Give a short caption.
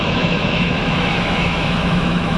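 Airbus A320-family airliner's twin jet engines running at taxi power.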